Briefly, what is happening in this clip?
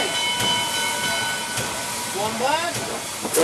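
Steady steam hiss in the cab of steam locomotive PRR 643.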